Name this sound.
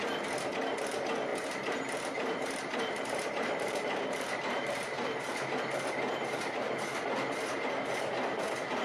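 factory machine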